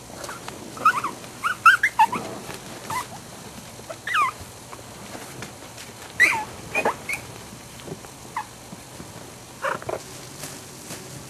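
Young puppies squeaking and whimpering: short high-pitched cries that bend up and down in pitch, a few at a time, coming several times over.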